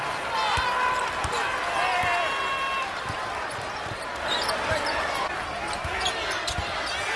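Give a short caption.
Indoor basketball game sound: crowd chatter and court noise.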